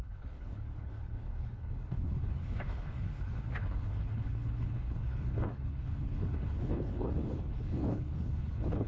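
Car driving uphill on a steep concrete road: a steady low engine and tyre rumble, heard from a camera mounted outside on the roof, with wind buffeting the microphone in repeated gusts.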